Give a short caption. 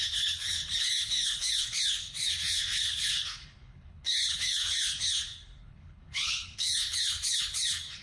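Indian ringneck parakeets squawking loudly and repeatedly.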